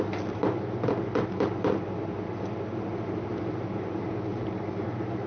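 Several light, sharp clicks and taps in the first half, from handling a phone, over a steady low room hum.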